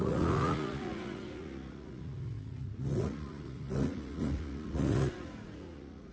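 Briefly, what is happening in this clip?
Toyota Soarer 4.0 V8's 1UZ-FE engine revved in a series of quick throttle blips from idle, about seven in all.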